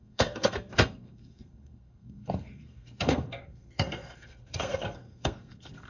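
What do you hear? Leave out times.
Metal parts of a Radius No.119 pressure lantern being handled.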